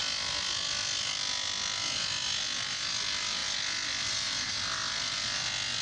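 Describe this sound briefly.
Bench grinder motor running steadily while the edge of a sandal sole is pressed against its spinning abrasive wheel and sanded.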